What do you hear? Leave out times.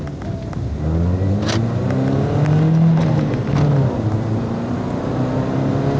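VW Gol G3 engine heard from inside the cabin as the car pulls away.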